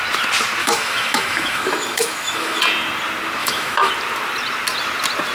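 Irregular sharp taps and clicks, about eight in a few seconds, as pieces of cut fish are dropped into a stainless steel bowl and the bowl is handled.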